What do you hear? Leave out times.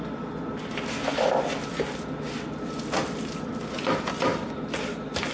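Hands squishing and kneading a wet ground-meat, oatmeal and egg-white meatloaf mixture, with soft irregular squelches and slaps as handfuls are scooped from a bowl and pressed onto a foil-lined baking sheet.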